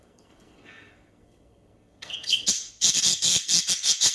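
Budgerigar chattering in a fast run of sharp chirps and squawks that starts about two seconds in, after a near-quiet start.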